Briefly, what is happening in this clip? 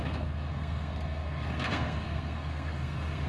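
Diesel farm machinery running steadily.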